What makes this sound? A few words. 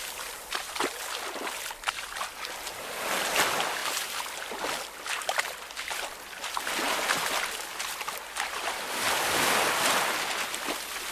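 waves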